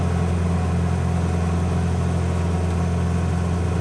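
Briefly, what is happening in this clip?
Rice harvester's engine running loud and steady.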